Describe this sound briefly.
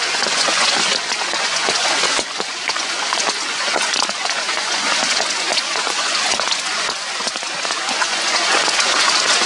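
Steady rain falling through tree foliage, a continuous hiss dotted with many sharp ticks of drops striking leaves and branches.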